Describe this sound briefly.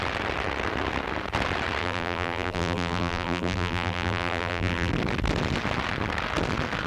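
Continuous artillery bombardment: many overlapping gun blasts and shell explosions in a dense, unbroken barrage.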